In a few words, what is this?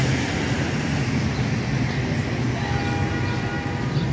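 traffic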